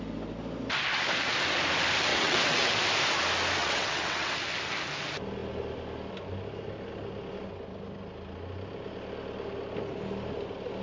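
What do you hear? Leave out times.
Four-wheel drives running along a muddy dirt track, engine hum with tyre and road noise, in several stretches that change abruptly. Two spells of loud rushing hiss.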